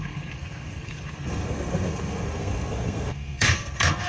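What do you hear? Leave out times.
Cooking at a small gas stove.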